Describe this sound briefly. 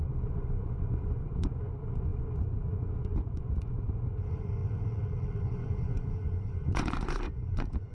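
Wind rushing over a handlebar-mounted camera's microphone on a road bike descending at speed: a loud, steady low rumble with tyre noise on the asphalt, broken by frequent short knocks and crackles.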